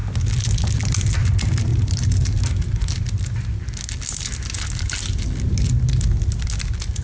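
Wrapping being torn and crinkled open on a deck of game cards: a run of irregular rustles, crackles and small tears, over a low steady hum.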